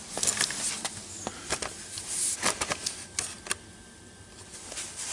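Camera handling noise as the camera is picked up and repositioned: a string of light clicks and knocks, most of them between about a half and three and a half seconds in.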